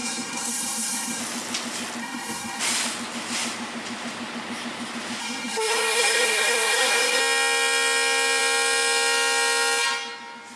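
Diesel locomotive engine running with a steady, regularly pulsing hum over the rumble of the train. About six seconds in, the locomotive's air horn sounds one long chord of several tones for about four seconds, then cuts off.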